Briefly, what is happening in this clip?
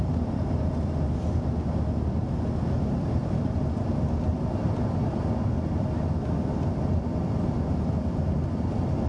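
Aircraft engines droning steadily, heard from inside the passenger cabin.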